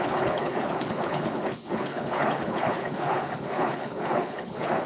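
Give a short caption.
Model steam locomotive running on compressed air: a fast, steady rhythm of exhaust beats from its cylinders and clatter from its coupling rods and valve gear, the repaired valve gear running well.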